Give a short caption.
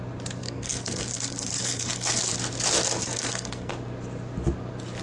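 Foil trading-card pack wrapper crinkling as it is torn open and the cards are pulled out, in two runs of rustling bursts.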